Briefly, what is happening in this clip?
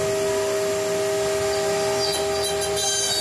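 CNC router spindle whining steadily as its bit mills wood, with a vacuum hose held at the bit sucking up the chips.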